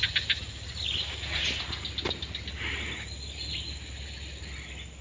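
Outdoor ambience of insects and birds, with a steady high insect buzz and a quick series of short chirps in the first half second.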